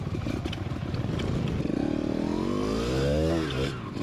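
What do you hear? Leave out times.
Small dirt bike engines running on a trail ride.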